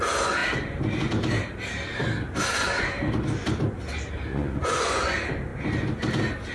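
A woman breathing hard from exertion during push-ups: deep, rhythmic breaths, the strongest about every two to two and a half seconds.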